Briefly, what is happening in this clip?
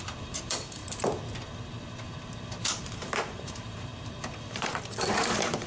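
Cables being unplugged from the back of a computer tower: about five sharp clicks and knocks as connectors come out and plug ends land on the desk.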